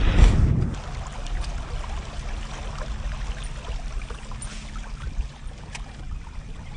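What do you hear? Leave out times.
Water moving and gurgling around a kayak hull, with a low rumble and a thin steady hum underneath.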